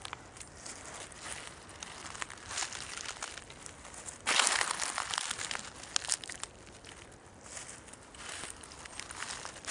Wet zones, Pavia, Italy - Grounding on the dead leaves
few steps barefoot on oak dead leaves, acorns and brushes